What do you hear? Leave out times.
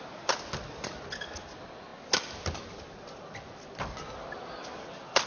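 Badminton rackets striking the shuttlecock during a men's doubles rally.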